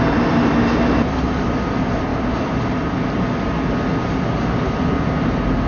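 Steady low background rumble and hiss with a faint hum, with no distinct events: ambient room tone.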